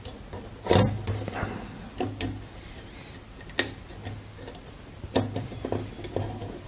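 Scattered light clicks and knocks from a router's circuit board and plastic case being handled, the loudest about half a second in.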